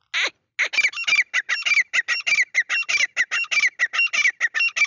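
A partridge calling: one harsh note, then a fast, even run of loud squawking notes, about five a second, each sliding slightly down in pitch.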